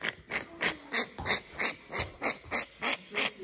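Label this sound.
laughter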